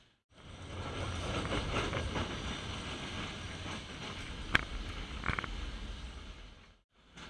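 Nilgiri Mountain Railway metre-gauge train running, heard from an open coach window: a steady rumble with scattered wheel clicks, the sharpest about four and a half seconds in. The sound drops out briefly just after the start and again near the end.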